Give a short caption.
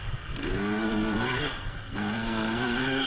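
Yamaha YZ125 two-stroke single-cylinder dirt bike engine revving up and dropping off again and again as it is ridden hard along a rough trail, with knocks and rattles from the bike over bumps.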